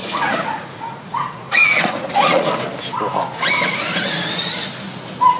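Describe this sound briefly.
Traxxas Stampede VXL radio-controlled monster truck running on oversized tyres: a high whine from its electric motor that glides up and down in pitch as it speeds up and slows.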